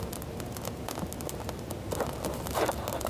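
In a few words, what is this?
campfire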